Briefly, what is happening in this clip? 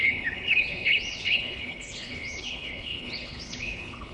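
Birds chirping in repeated bursts of quick, high calls.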